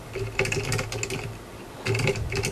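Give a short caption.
Typing on a computer keyboard: quick, irregular runs of keystroke clicks.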